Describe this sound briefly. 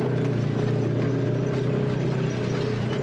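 Polaris RZR side-by-side's engine running at a steady drone as it drives along a rocky dirt trail, with scattered clicks and rattles over the top.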